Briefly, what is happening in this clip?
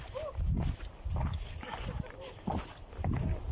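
A hiker's footsteps on a rocky dirt trail, with low rumbling noise on the microphone that comes and goes.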